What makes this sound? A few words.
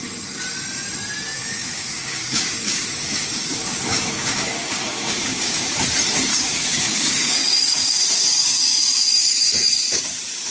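train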